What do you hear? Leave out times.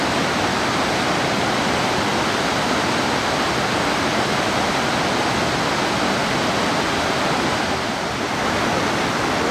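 Mountain stream rushing and splashing over boulders in small cascades, a steady noise of white water.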